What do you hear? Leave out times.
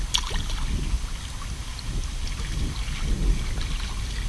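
Wind rumbling on the microphone.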